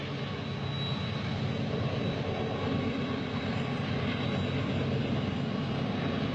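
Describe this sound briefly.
Long double-stack freight train hauled by several diesel locomotives, a steady loud rumble of engines and rolling wagons that swells and eases.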